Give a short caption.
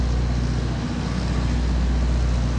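Idling buses and generators running together as one unbroken low engine drone with a steady hum.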